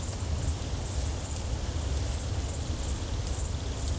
Unnamed Road, Grimbosq, France - Chorus of Nocturnal Grasshoppers in the Foret de Grimbosq.
Probably a group of grieved Decticellae singing together at nightfall...
ORTF
Tascam DR100MK3
Lom Usi Pro.